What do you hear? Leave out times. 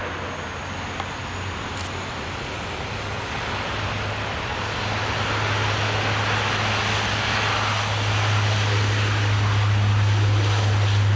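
Luxair De Havilland Dash 8-400 turboprop taxiing past.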